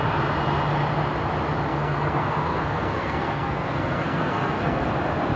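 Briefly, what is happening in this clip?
Jet engines of a taxiing Airbus A320 at low taxi power, a steady rushing whine.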